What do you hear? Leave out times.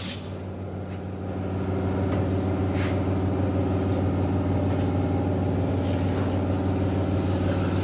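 Air-line underbody spray gun (schutz gun) spraying stone guard coating from a screw-on can, in short hissing bursts, several in quick succession.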